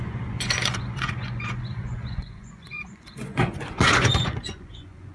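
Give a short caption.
A coin-operated drink vending machine in use.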